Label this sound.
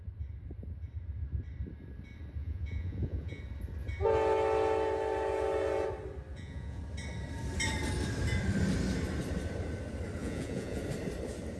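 train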